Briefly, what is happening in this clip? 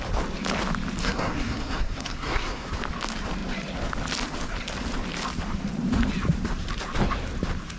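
Footsteps walking steadily along a dry grassy path, in an uneven run of soft steps.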